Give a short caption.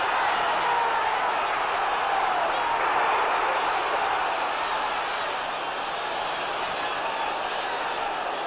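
Large stadium crowd at a rugby test match cheering and shouting, a continuous roar of many voices, heard through an old radio-broadcast recording.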